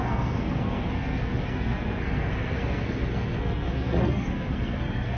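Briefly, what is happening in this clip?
Steady rumble of a train rolling through a railroad crossing.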